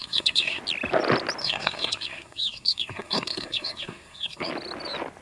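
Small birds chirping, many quick rising and falling calls, with a couple of brief rustling swishes underneath.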